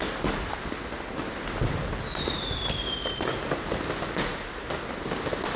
Ellekomstraat, The Hague, Fireworks.
New Year celebration with fireworks.
Zoom H2 recorder with SP-TFB-2 binaural microphones.